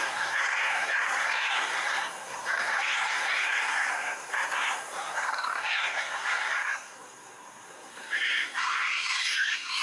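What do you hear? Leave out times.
Repeated harsh animal calls.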